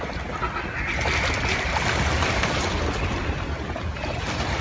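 A huge flock of mallards quacking and calling all at once, a dense continuous din with a rushing sound beneath it that swells about a second in.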